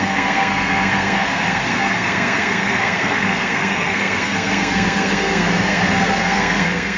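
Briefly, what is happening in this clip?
The electric gear motor and paddle agitator of a 2000 L stainless mixing tank run steadily, stirring liquid with a loud, even hum.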